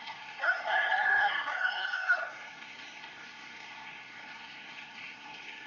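A rooster crowing once: a single call of about two seconds, starting about half a second in.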